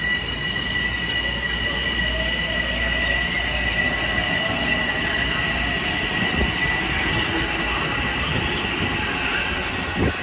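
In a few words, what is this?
train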